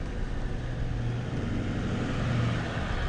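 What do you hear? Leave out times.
Engine of a Toyota 79 series Land Cruiser running at low revs, a steady low rumble, as the vehicle crawls down a deeply rutted sand track.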